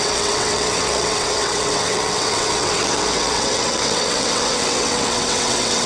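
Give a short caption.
Low, steady electrical hum of a quiet room, with a few faint ticks scattered through it.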